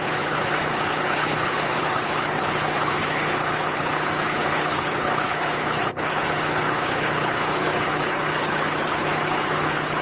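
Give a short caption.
Fire apparatus engines running steadily at a working fire, a constant mechanical drone over a wash of noise.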